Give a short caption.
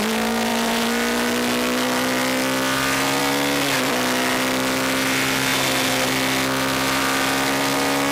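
Volkswagen-engined Dallara 392 Formula 3 car's four-cylinder racing engine running hard under load.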